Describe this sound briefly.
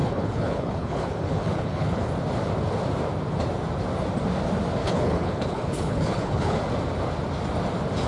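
Freight train of autorack cars rolling past: a steady rumble of steel wheels on rail, broken several times by brief, sharp wheel sounds.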